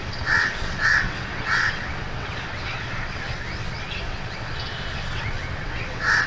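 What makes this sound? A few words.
bird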